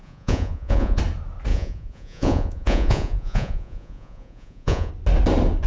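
Rubber volleyball being passed repeatedly against a wall with the forearms and fingertips: a string of sharp slaps as the ball strikes the wall and the player's arms and hands, about ten hits, with a brief pause before the last few. Each hit rings briefly in the small room.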